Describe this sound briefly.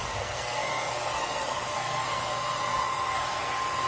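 Hand-held hair dryer blowing steadily while drying a chow chow's coat, a rush of air with a faint steady whine.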